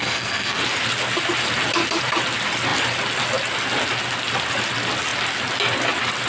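Onion, garlic and tomato sizzling in oil in an aluminium wok, a steady hiss blended with heavy rain. A few sharp clicks come about two seconds in and once more near the end.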